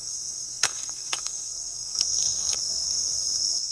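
Steady high-pitched insect chorus that swells louder for about a second and a half in the middle. A few light clicks sound over it.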